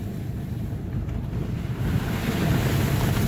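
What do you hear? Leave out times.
Toyota FJ Cruiser's V6 engine running steadily, heard from inside the cabin while driving slowly over a rough dirt track, with rumble and light knocks from the uneven surface.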